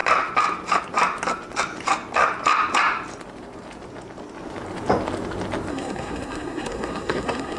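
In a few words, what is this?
spice grater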